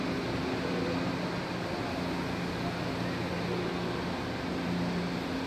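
Metro train standing at the platform with its doors open, its air conditioning and onboard equipment giving a steady hiss with a faint low hum.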